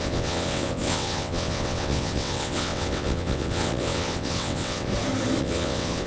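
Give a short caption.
Hand sanding with 120-grit sandpaper on a pad, scuffing the cured fiberglass rail of a foam board: quick back-and-forth rasping strokes, one after another. The scuffing smooths the rough glass edge and roughens the surface so the next layer of fiberglass bonds to it.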